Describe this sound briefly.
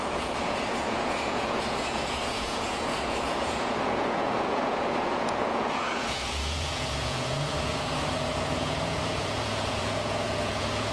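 Chevrolet big-block 468 V8 running on an engine dyno, heard through the dyno cell's window. It runs hard at high revs.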